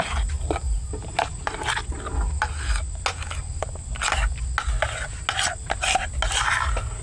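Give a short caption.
Spatula scraping and tapping against a glass mixing bowl as thick egg-yolk batter is scraped out: irregular sharp clicks with a few short scrapes.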